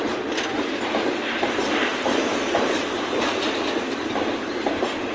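Freight tank cars rolling past on the track, their wheels clicking irregularly over rail joints under a steady rolling rumble.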